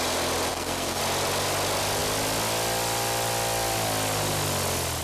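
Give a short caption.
Briggs & Stratton single-cylinder lawn-mower engine running hard on nitromethane, loud, its pitch rising and falling as it revs.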